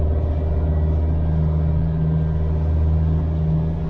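Boat's outboard motor running steadily under way, heard from inside the small pilothouse cabin, holding an even low drone.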